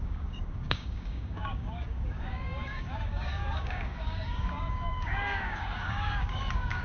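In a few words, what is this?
baseball bat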